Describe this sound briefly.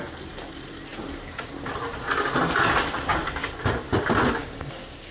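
Water pouring and dripping down through a leaking ceiling from the deck above, a steady faint splashing.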